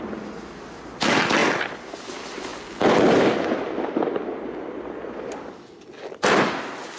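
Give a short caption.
Funke Vortex Saluts single-shot salute tubes firing.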